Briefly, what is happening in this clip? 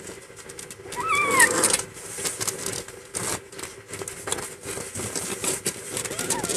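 Nursing kittens mewing.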